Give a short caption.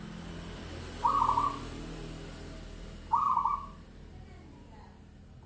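Zebra dove (perkutut) cooing.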